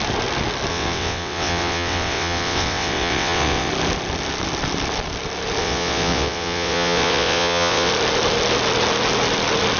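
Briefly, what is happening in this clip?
Motorcycle engine running at road speed under wind rushing over the microphone.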